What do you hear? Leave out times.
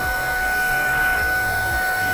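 OPOLAR cordless mini electric duster running in blow mode on its low setting: a steady high motor whine over rushing air.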